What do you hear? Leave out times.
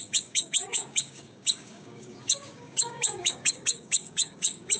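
Siri-siri kecil songbird singing.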